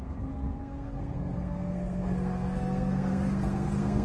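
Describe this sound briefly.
A car engine running.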